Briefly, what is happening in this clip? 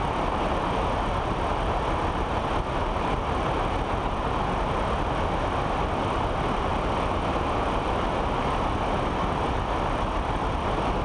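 Steady rush of wind and the drone of a weight-shift microlight trike's engine and pusher propeller in cruising flight, heard through a wing-mounted camera's microphone.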